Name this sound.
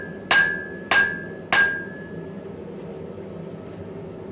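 hammer on anvil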